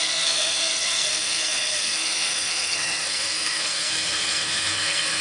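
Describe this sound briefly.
Knife blade ground against the 180-grit belt of a 2x72 belt grinder.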